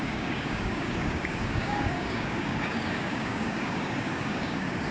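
Steady rushing of muddy floodwater from a flash flood, an even noise with no breaks.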